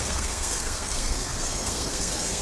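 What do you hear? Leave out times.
Fountain water gushing and splashing steadily.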